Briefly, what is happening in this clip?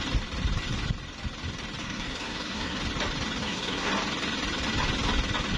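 Diesel engine of a sand-loaded Toyota Dyna dump truck running with an uneven low rumble.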